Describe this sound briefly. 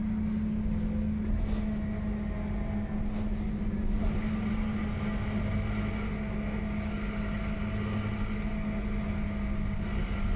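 Scania K230UB bus's rear-mounted diesel engine running, heard inside the passenger cabin.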